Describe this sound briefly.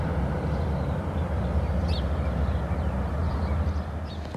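Twin-turboprop airliner climbing away after takeoff.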